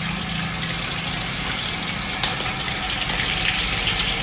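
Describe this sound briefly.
Chicken pakodi deep-frying in a wok of hot oil: a steady bubbling sizzle that grows gradually louder, with a couple of light clinks of the metal skimmer against the wok.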